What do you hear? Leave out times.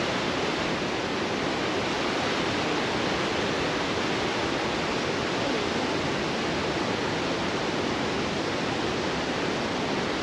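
Androscoggin River's Great Falls in high water.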